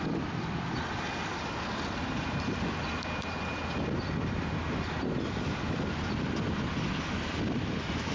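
Two KiwiRail DXC-class diesel-electric locomotives hauling a loaded coal train approach, their engines running steadily, with wind buffeting the microphone.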